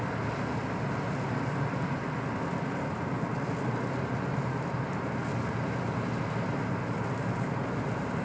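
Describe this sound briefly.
Steady road noise inside a car's cabin at highway speed: tyres on a snow-covered road, with the engine running underneath.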